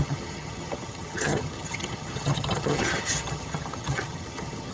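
Folding knife slitting the tape that seals a plastic coin tube's cap: a few scattered clicks and scrapes, the sharpest about one and a half seconds in.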